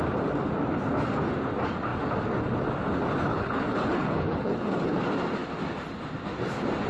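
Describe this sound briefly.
Passenger train running at speed, heard from an open coach window: a steady rumble and rattle of wheels on the rails with wind.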